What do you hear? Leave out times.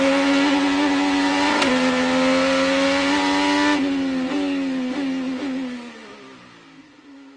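Racing car engine running at high revs.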